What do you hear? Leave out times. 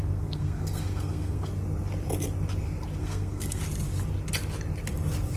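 Close-up eating sounds: biting and chewing spoonfuls of dahi puri, crisp puris with curd, with scattered short crunches over a steady low hum.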